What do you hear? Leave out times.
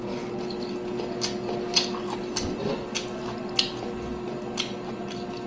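A person eating with their fingers: wet chewing and squishing.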